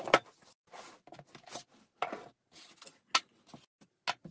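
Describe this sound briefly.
Unpacking by hand: a cardboard box and its foam packing rustling and scraping, with irregular knocks and clatters as pedals, a seat and a handle are set down on a wooden table.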